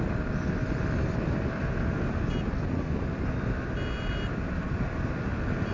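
A motorcycle running steadily at road speed, its engine and tyre noise mixed with wind rumble on the helmet-mounted action camera's microphone. A few short high-pitched tones sound about two and a half seconds in, around the middle, and near the end.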